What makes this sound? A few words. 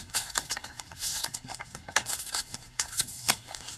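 paper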